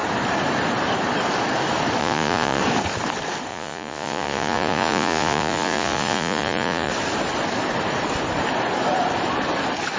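River rapids rushing and churning around the tubes, a loud, steady wash of whitewater. It dips briefly near the start and again about three seconds in.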